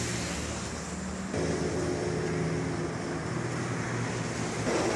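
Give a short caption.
Road traffic: motor vehicles running past with a steady engine hum and tyre noise. The sound changes abruptly several times.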